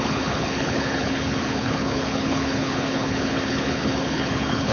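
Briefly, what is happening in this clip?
ISEKI HJ6135 crawler rice combine's diesel engine running steadily as the machine drives along a field path into the paddy, with a constant hum.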